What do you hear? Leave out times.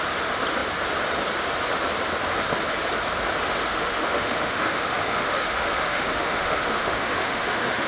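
A steady, even rushing noise with no pitch or rhythm.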